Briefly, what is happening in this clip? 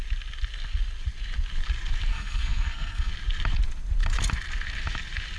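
Rigid mountain bike, a 1990 Peugeot Hurricane, ridden fast down a dirt singletrack: Michelin Wildgripper tyres rolling and crunching over dirt and stones, with the bike rattling over bumps. There is a constant low rumble of wind and jolts on the microphone, and sharper knocks over bumps.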